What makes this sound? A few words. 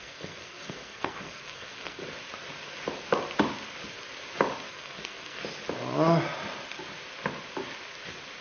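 frying onions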